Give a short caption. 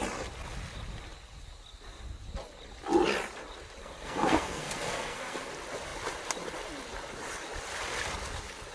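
Big cat roaring.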